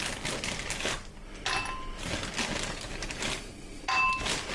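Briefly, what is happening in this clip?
Frozen mashed potato sticks dropped by hand into a ceramic bowl.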